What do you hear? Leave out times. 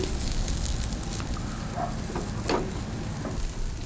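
Small wood fire catching in a portable fire pit, crackling with scattered pops over a steady low rush.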